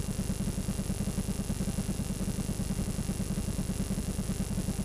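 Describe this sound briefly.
Blank analog videotape playing back: a steady low buzz with a faint, thin high-pitched whine above it.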